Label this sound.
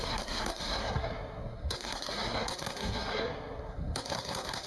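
rifle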